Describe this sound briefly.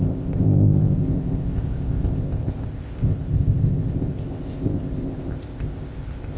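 Thunder rumbling over a steady rain hiss.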